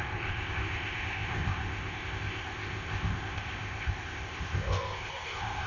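Osaka Monorail 3000-series train running along the guideway with a steady low rumble. From about five seconds in, its electric drive adds a whine that slowly falls in pitch.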